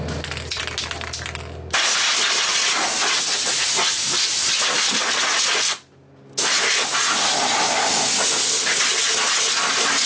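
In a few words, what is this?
aerosol spray can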